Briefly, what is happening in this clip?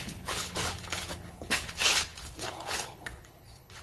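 Handling noise as a replacement window glass is set into its urethane-lined frame and pressed home by hand: scuffs, rustles and light knocks of hands, glass and clothing.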